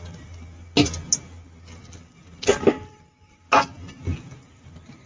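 A few sharp metallic knocks and clicks, about a second apart, of a steel plate and utensils against a stainless steel kadai as chopped nuts and dates go into hot ghee; the loudest comes a little past the middle.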